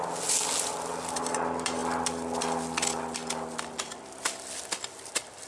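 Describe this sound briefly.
Folding entrenching tool digging into forest soil and leaf litter.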